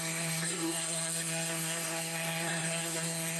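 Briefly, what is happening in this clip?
SainSmart Genmitsu 3018-PROVer V2 desktop CNC router running steadily as its spindle and end mill cut a star outline into wood, a constant electric motor hum with a hiss of cutting.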